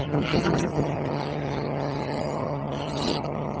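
Narrowboat diesel engine ticking over steadily, with some brief rubbing and knocking in the first second.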